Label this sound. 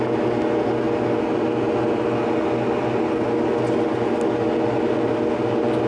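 machine hum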